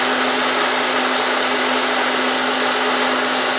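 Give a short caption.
Vertical milling machine with a Volstro rotary milling head running steadily.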